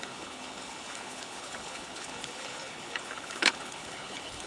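Garlic pieces frying in oil in a flat iron pan, a steady faint sizzle with scattered small crackles, and one sharp knock about three and a half seconds in.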